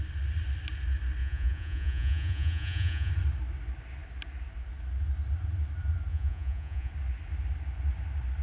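Wind buffeting the microphone of a camera held out on a selfie stick in paraglider flight: a steady low rumble that swells and eases, with a fainter hiss above it. Two faint clicks come a few seconds apart.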